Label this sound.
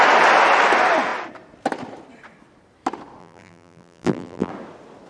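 tennis crowd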